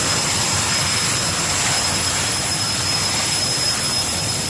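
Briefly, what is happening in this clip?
Erickson S-64 Air-Crane heavy-lift helicopter's twin turboshaft engines running steadily: a loud, even rush of noise with several high, steady turbine whine tones over it.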